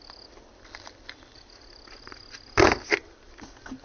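A single sharp knock a little under three seconds in, followed by a fainter one, against otherwise quiet background with a faint high steady tone.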